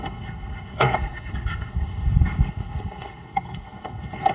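Beagle puppies play-wrestling on grass: scattered soft knocks and rustling, with one sharp click about a second in and low rumbles a little later.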